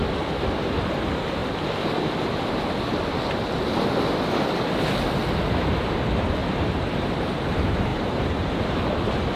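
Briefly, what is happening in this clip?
Rough Atlantic Ocean waves breaking and washing among shoreline rocks: a continuous surf that swells a little louder now and then.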